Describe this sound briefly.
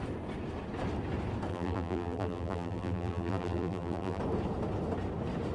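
Steam train of the Bonhomie and Hattiesburg Southern Railway rolling past, its cars clicking over the rail joints.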